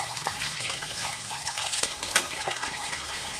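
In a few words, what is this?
rooster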